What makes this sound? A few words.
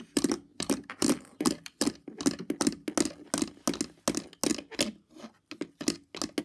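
toy horses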